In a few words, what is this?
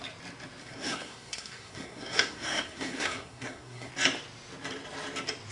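hand file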